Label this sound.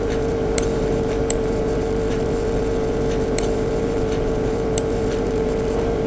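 computer mouse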